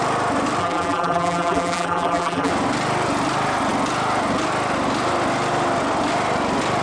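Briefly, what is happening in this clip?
Craftsman riding lawn tractor's small engine running steadily as the tractor is driven, its pitch wavering slightly. It is running only on the fuel left in its carburetor, the fuel lines having been drained.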